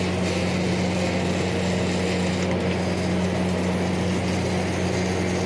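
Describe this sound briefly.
Small electric motor of a homemade remote-controlled toy tractor running steadily as it pulls a loaded trailer: an even hum with a hiss over it.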